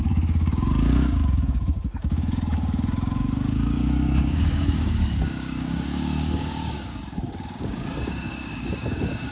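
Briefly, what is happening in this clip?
Yamaha FZ-S single-cylinder motorcycle engine revving up and down as the bike is stuck in deep wet mud, its rear wheel spinning without grip while it is pushed.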